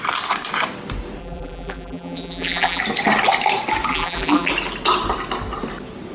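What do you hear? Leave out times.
A plastic water bottle handled.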